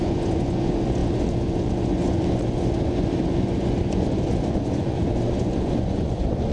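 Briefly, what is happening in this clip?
ATV engine running as the quad drives along a dirt trail, under a loud, steady rumble of wind on the microphone.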